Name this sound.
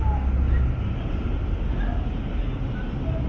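freight train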